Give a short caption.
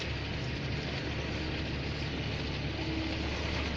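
Cab interior noise of a GAZelle van driving through town: a steady engine hum and road noise.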